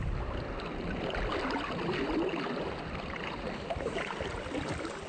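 River current flowing and lapping close by, with a low rumble of wind on the microphone near the start.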